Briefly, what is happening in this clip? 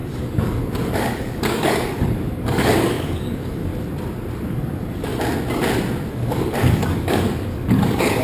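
Squash rally.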